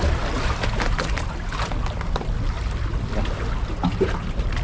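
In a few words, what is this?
sea waves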